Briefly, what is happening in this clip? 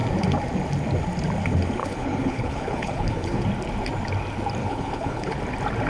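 Underwater ambience heard through a camera housing.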